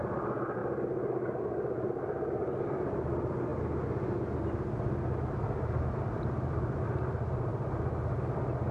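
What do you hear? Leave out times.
Diesel locomotive engines running steadily under load, a continuous low drone with a steady pitch.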